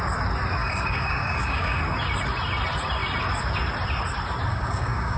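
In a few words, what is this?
bird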